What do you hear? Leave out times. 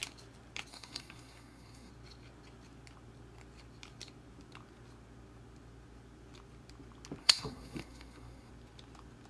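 Plastic parts of a toy motorcycle being handled as a holster accessory is pushed onto its pegs: scattered clicks, taps and rubbing.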